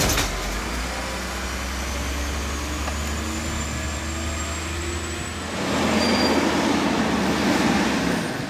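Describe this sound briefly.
Diesel garbage truck running.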